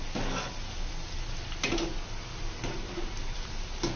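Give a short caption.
Coated chickpeas deep-frying in hot oil in a kadhai, a steady sizzle, with repeated sharp clinks of a wire spider skimmer stirring and tapping against the pan.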